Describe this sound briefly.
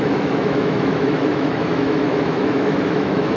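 Steady machinery drone of a tanker's engines and ship's machinery, heard from on deck during berthing: an even hum with a broad rush over it.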